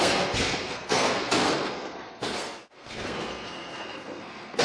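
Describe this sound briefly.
Fireworks going off: a rapid, irregular series of loud bangs, each one trailing off.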